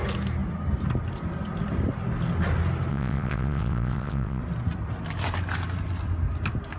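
Single-cylinder two-stroke engine of a 1973 Kawasaki 250 motorcycle idling steadily, a little louder for a couple of seconds midway, after more than 20 years in storage.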